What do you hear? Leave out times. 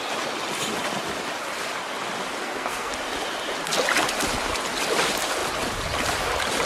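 Steady rush of a fast-flowing river.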